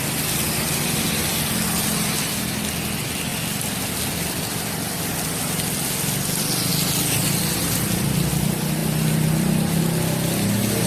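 Heavy rain hissing steadily, mixed with traffic on a wet road: a vehicle engine's low hum grows louder in the second half and fades near the end.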